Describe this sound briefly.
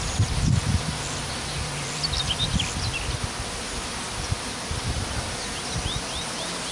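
Outdoor grassland ambience.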